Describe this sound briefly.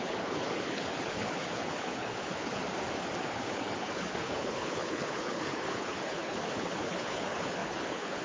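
Mountain trout stream rushing over rocks through small whitewater rapids, a steady, unbroken sound of running water.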